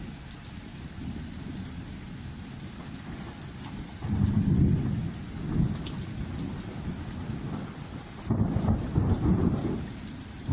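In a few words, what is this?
thunderstorm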